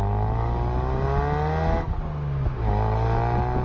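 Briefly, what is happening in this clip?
2017 Ford Focus RS's turbocharged 2.3-litre EcoBoost four-cylinder exhaust, heard at the rear bumper, accelerating hard through the gears in four runs: each run is two rising sweeps broken by upshifts, with steady cruising between runs and short sharp cracks around some gear changes.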